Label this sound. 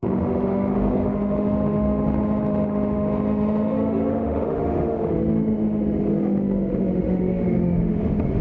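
motorcycle exhaust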